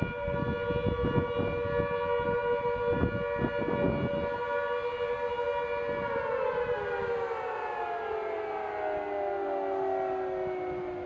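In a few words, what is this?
siren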